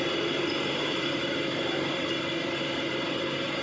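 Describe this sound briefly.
Homemade model electric locomotive running with a steady whirring hum, with a few steady tones held under it.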